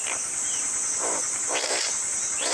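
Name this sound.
ferret-badger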